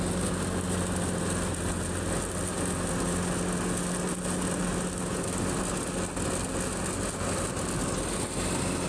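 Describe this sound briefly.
A Kubota combine harvester's diesel engine and threshing machinery running steadily while harvesting, with a constant low hum.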